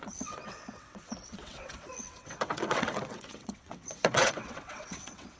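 Wire door and latch of a plastic dog crate rattling and clicking as it is worked open, with scattered knocks.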